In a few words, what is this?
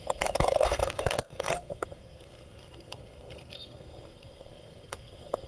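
metal shackle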